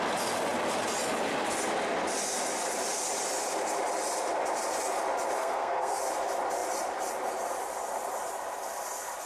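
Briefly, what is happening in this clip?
Two Class 50 diesel locomotives running through a station, their English Electric engines giving a steady drone of several tones under wheel and rail noise.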